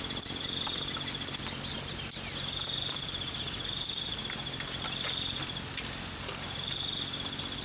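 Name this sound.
insects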